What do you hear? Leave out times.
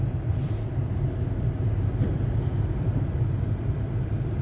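Steady low rumble of a car driving, heard from inside the cabin: engine and road noise.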